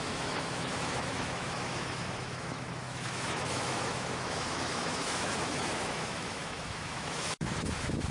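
Small waves breaking and washing up a shingle beach, a steady hiss of surf. About a second before the end, gusts of wind hit the microphone in several short, loud low rumbles.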